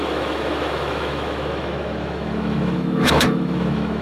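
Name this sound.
tractor engine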